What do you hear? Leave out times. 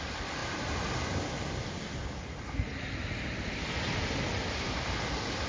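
Small waves washing up onto a sandy beach.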